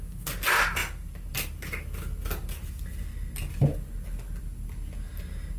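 Tarot cards being shuffled by hand: a loose run of short, irregular papery slaps and crackles, the loudest about half a second in.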